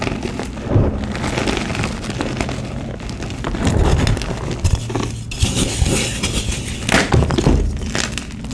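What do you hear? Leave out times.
Hands squeezing and crushing chunks of dyed gym chalk, crunching and crumbling them into powder, with frequent sharp snaps as pieces break apart.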